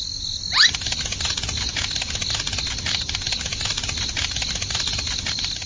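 Crickets chirring steadily. About a second in comes a short, sharp rising whistle-like glide, then a fast, continuous clicking rattle.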